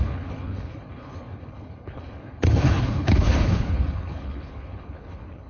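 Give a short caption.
Aerial firework shells bursting overhead: four loud bangs.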